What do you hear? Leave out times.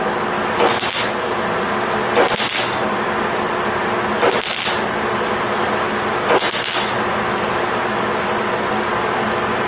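Wire-feed (MIG) welder laying a series of short tack welds.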